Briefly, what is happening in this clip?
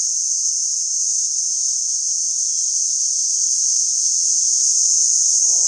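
Dense, steady, high-pitched chorus of forest insects.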